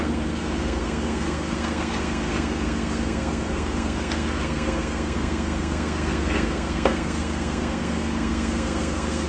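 A bread knife cuts the crusts off slices of loaf bread on a wooden cutting board, with a few light knocks of the blade on the board. Under it runs a steady mechanical hum, like a fan or air conditioner.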